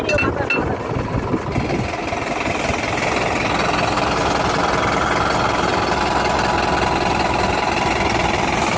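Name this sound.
tractor engine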